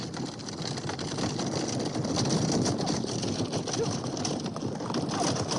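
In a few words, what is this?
horse chariot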